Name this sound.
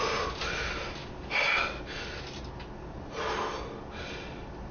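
breathing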